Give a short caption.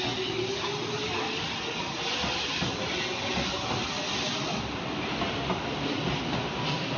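Keihan 6000 series electric train pulling out of an underground station.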